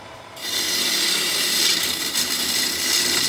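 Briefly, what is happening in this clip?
A gouge cutting a spinning locust-wood blank on a lathe.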